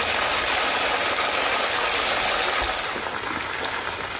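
Hot oil sizzling steadily around a whole steamed chicken (chargha) frying in a pan to crisp it, easing slightly toward the end.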